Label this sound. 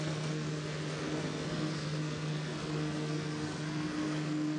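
boat engine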